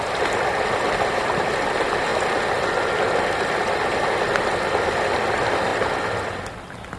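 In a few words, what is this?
floodwater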